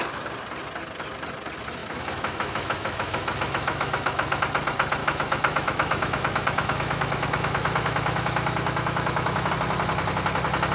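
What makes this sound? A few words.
tractor engine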